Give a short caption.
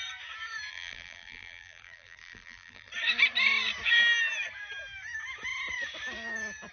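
Several roosters crowing again and again, their calls overlapping now and then.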